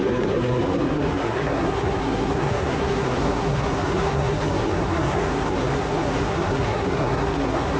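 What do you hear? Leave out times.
Motorboat engine running steadily under way, a constant drone, with the rush of water along the hull.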